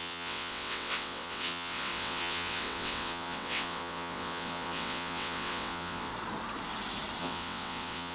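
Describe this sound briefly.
Marinated chicken sizzling on a charcoal barbecue grill: a steady hiss broken by a few sharp clicks.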